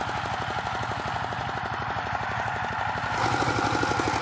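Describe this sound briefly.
Two-wheel power tiller's single-cylinder diesel engine running steadily under load while its rotary tiller churns through the soil.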